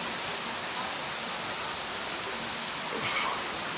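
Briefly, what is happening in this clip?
Steady rush of a rainforest waterfall and its stream tumbling over rocks, an even wash of water noise.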